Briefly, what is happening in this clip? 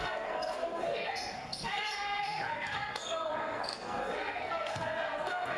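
Basketball dribbled on a hardwood gym floor during play, echoing in the hall, among spectators' and players' voices.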